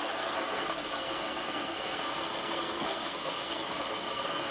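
Small electric food processor running steadily, blending a thick banana mixture with sliced almonds, its motor giving an even whine. A single sharp knock about three seconds in.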